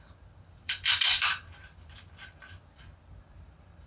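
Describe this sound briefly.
Light metallic clicks and clinks of bolts with lock washers being started by hand into a transmission bell housing.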